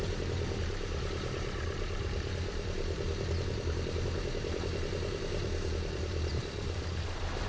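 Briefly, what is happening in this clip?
A four-wheel drive's engine running steadily at low speed as the vehicle drives a dirt track and wades through a river crossing.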